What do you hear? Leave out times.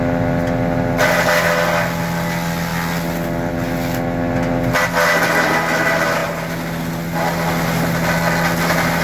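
Tractor engine running at about 1300 rpm and driving a Trapp TRF-800 forage chopper through its PTO, a steady drone. Over it come about four loud bursts of chopping as sugarcane stalks are fed in, with the note dropping slightly around the later bursts.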